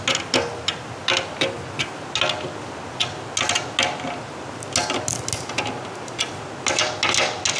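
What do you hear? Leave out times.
Drum key cranking the tension rods of a brass snare drum far past finger tight, with irregular sharp cracks and ticks as the glue on the new drumhead breaks. A short ring from the drum follows some of the cracks.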